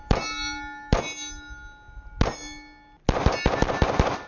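SIG Sauer P226 Legion SAO pistol shots hitting steel targets. Three single shots are each followed by the steel plate ringing on for about a second, then comes a quick string of about eight shots with ringing hits.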